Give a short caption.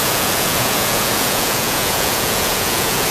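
Steady rush of a small rainforest waterfall and the white-water rapids of the rocky stream below it, an even roar of falling and tumbling water.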